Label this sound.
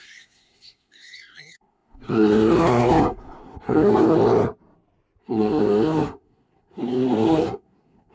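animal calls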